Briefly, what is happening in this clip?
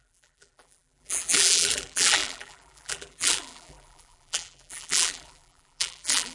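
Pneumatic air ratchet running in short bursts as it spins out a transmission oil pan's 13 mm bolts one after another, with short pauses between them.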